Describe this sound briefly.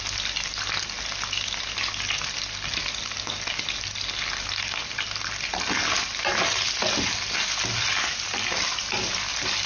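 Sliced beef sizzling in hot oil in a nonstick wok, stirred with a wooden spatula.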